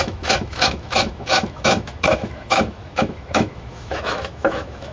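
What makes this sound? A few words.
knife chopping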